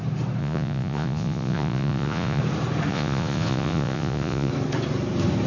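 Steady low hum of an idling engine, with a few sharp clicks over it.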